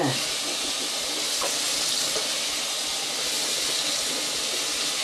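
Face washing at a bathroom sink: water running with a steady hiss while wet hands rub lather over the face. A short falling tone sounds just under half a second in.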